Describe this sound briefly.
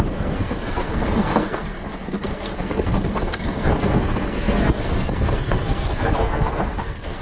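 Electric mountain bike being ridden along a dirt trail: wind rushing over the microphone and tyres rolling, with scattered knocks and rattles from the bike.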